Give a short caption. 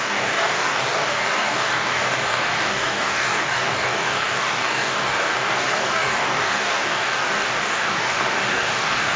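Steady rush of blowing air with a faint, even whine, unchanging throughout.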